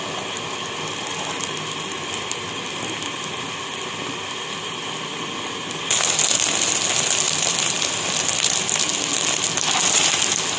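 Beaten egg mixture frying in oil on a flat iron tawa: a soft, steady sizzle. About six seconds in it suddenly turns louder, with crackling and spitting, while a wooden spatula works under the egg to lift and turn it.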